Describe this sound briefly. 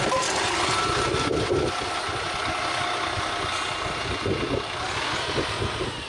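Diesel double-decker bus driving past close by, its engine running loud.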